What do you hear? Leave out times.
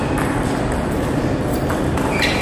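A table tennis rally.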